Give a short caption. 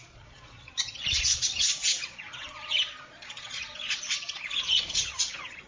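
Budgerigars chirping and chattering: many short, rapid, overlapping calls, dense and continuous.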